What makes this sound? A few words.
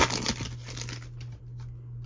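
card pack wrapper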